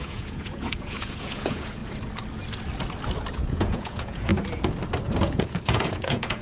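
A snoek splashing and thrashing at the surface as it is reeled to the boat's stern, then swung aboard, with a rapid run of sharp slaps and knocks in the last few seconds. A steady rumble of wind on the microphone runs underneath.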